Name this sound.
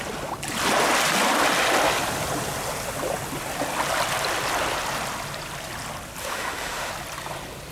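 waves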